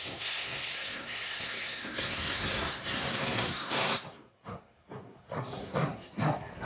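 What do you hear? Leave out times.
Nickel Plate Road 765, a 2-8-4 Berkshire steam locomotive, approaching with its cylinder cocks open, giving a loud steady hiss of steam that grows louder as it nears, over a regular low beat.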